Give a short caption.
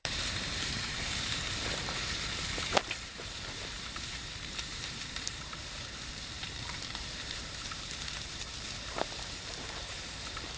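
Bacon sizzling in a metal mess tin over a wood campfire, with scattered sharp pops and crackles from the burning wood.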